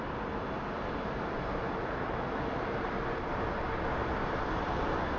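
DB Class 111 electric locomotive approaching, a steady running hum and rumble that grows slightly louder as it comes closer.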